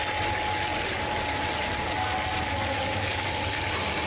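Water gushing from a stainless-steel tank's drain pipe and splashing onto a concrete floor, running fast now that the tank's mixer motor is stopped. A steady high tone sounds throughout.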